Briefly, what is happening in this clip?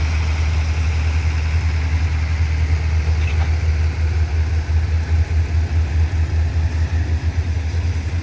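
Diesel-electric locomotive engine idling with a steady, deep rumble.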